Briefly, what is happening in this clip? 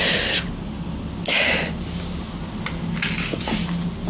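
A woman crying quietly: sniffing and taking shaky breaths.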